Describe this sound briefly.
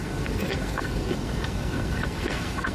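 A person biting into a crispy chicken sandwich and chewing, with faint scattered crunches and mouth clicks.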